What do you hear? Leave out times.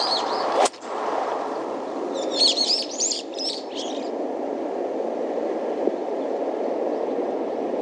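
Birds chirping in short repeated runs over a steady outdoor hush.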